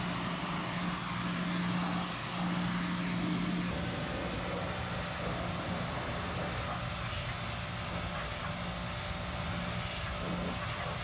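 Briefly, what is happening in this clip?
Hot-water pressure washer running with a steady hum while its spray hisses against a tractor's metal.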